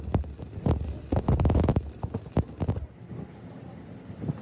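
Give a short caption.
Stick arc welding on a truck drive shaft: the electrode crackles and sputters unevenly.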